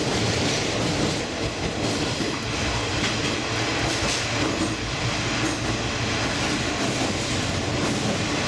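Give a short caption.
A diesel train running along the track: a steady rumble of wheels on rails with scattered short clicks.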